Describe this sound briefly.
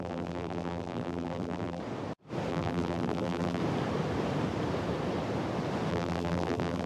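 Steady rushing of a rocky mountain stream, whitewater pouring over and between boulders.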